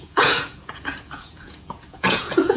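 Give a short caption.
A person coughing.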